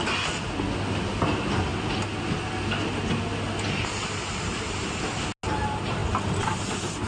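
Automatic micro-USB cable soldering machine running: a steady mechanical hiss over a low hum, with a few faint clicks from the moving wire jigs and slides. The sound drops out completely for an instant a little over halfway.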